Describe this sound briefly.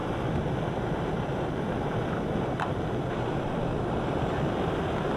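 Backpacking gas-canister stove burning under a pot, a steady hiss from its burner flame.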